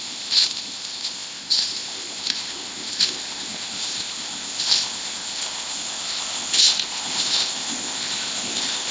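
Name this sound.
footsteps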